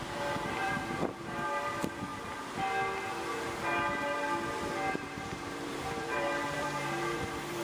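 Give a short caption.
Several church bells of Telšiai Cathedral ringing together in a continuous peal, their different pitches overlapping and struck again and again.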